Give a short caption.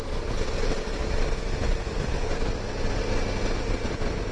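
Suzuki V-Strom motorcycle engine running steadily under riding, mixed with wind noise on the mount-mounted microphone.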